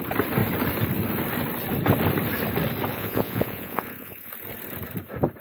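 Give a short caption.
Mountain bike descending a dry, loose dirt trail at speed: tyres rolling over dust and bumps, with frequent knocks and rattles from the bike hitting roots and ruts, and wind buffeting the camera microphone.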